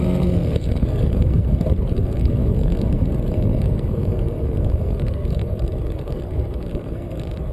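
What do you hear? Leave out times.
Motorcycle riding along a road.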